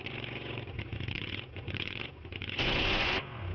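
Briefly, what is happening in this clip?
Suzuki V-twin cruiser motorcycle engine running through its new custom exhaust pipes, freshly started and idling.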